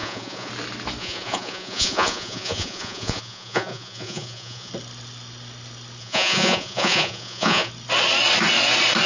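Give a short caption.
Cordless drill driving wood screws into pressure-treated 2x2 lumber. A few short bursts come first.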